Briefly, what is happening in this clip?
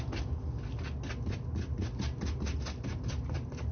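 Rapid, continuous tapping of a crumpled wad dabbing acrylic paint onto a stretched canvas, over a steady low hum.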